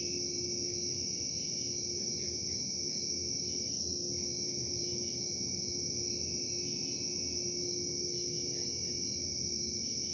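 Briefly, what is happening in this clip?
Industrial machinery running.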